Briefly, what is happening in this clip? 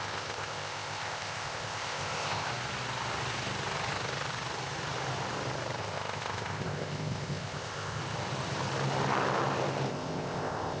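Airbus H175M helicopter's twin turboshaft engines and rotors running as it lifts off and hovers, a steady high turbine whine over a low rotor hum.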